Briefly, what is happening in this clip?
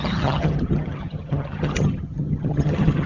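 Wind buffeting the microphone over water lapping against a small fishing boat's hull.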